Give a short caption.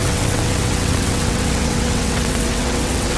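Steady hiss and low mains hum of an old black-and-white documentary's soundtrack with no speech.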